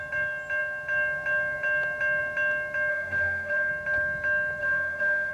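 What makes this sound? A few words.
crossing bell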